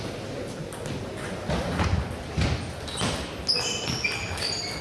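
Table tennis ball clicking off bats and table several times in a rally, then short high squeaks of sports shoes on the hall floor as the players move, over a murmur of voices in the hall.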